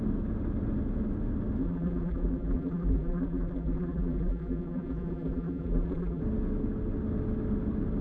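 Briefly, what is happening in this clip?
New Holland TX66 combine harvester running steadily while harvesting wheat: a continuous low rumble with a steady hum in it.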